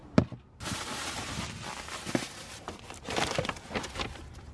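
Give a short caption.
Plastic produce bags and paper grocery bags rustling and crinkling as groceries are unpacked, with several sharp knocks of items set down on a wooden surface.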